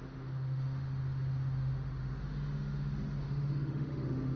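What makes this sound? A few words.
engine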